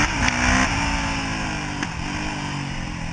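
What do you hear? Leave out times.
Yamaha YZ426F dirt bike's four-stroke single-cylinder engine, heard from the rider's chest, revving up hard and backing off over and over as it pulls through the gears, with wind rushing over the microphone.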